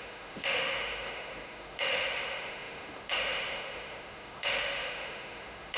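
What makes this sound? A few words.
percussion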